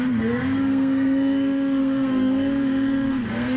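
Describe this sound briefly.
Polaris Khaos snowmobile's two-stroke engine running hard at high revs in a steady, held note, dipping and recovering in quick wobbles several times as the throttle is worked.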